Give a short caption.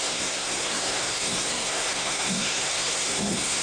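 BR Standard Class 2MT 2-6-0 steam locomotive No. 78018 starting away with its train under a loud, steady hiss of escaping steam.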